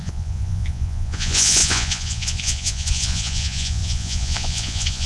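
Spinning reel being cranked to bring in a hooked fish, giving a run of light irregular clicks, with a brief hiss about one and a half seconds in, over a low steady rumble.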